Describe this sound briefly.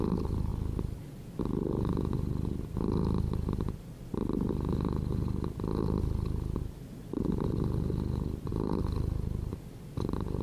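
A domestic cat purring steadily.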